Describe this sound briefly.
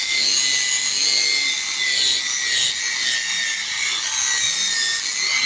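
Small handheld power sander running at speed with a high, wavering whine, its sandpaper pad working over a wet plastic headlight lens: the wet-sanding stage of a headlight restoration.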